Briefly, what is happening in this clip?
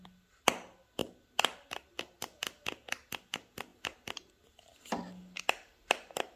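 Loose end cap on an LTT screwdriver's bit carousel clicking as it is wobbled by hand.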